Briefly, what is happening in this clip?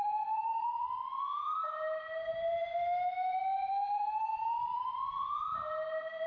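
Fire alarm voice evacuation speakers sounding a slow-whoop evacuation tone.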